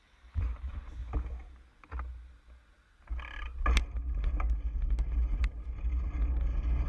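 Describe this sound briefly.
Wind buffeting the microphone of an action camera on a bicycle as it pulls away from a stop.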